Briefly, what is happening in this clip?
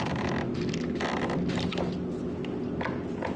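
Hand tools working on a motorcycle's battery terminal bolts: scattered small metallic clicks and taps.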